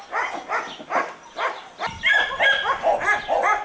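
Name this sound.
dog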